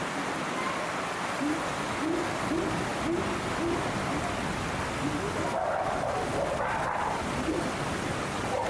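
Chimpanzee pant-hoot: a run of short low hoots about two a second, building to louder, higher calls about five and a half seconds in.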